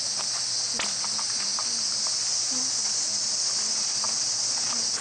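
Loud, steady high-pitched drone of a cicada chorus in summer woodland, cutting off suddenly near the end. A single sharp click about a second in.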